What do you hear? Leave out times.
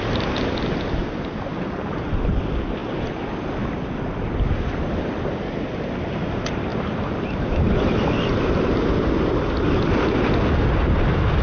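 Surf washing up the beach and wind buffeting the microphone.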